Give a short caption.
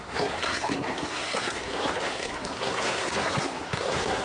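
River water flowing and sloshing around wading legs.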